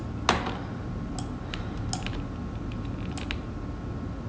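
Scattered clicks from a computer mouse and keyboard, about eight in all, the loudest about half a second in, over a low steady hum.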